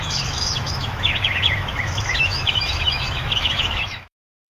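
Many small birds chirping in quick, overlapping calls over a low rumble of outdoor background noise, stopping abruptly about four seconds in.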